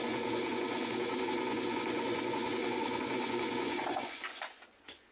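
General Electric washing machine's motor, belt and transmission running in spin mode, with a steady mechanical hum of several tones. It stops about four seconds in, and a couple of faint clicks follow.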